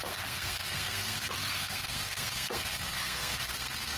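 Ivy gourd, potato and onion sizzling in hot oil in a kadhai as they are stirred, with a few brief knocks of the stirring utensil against the pan.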